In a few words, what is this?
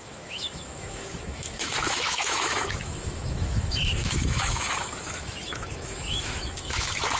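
water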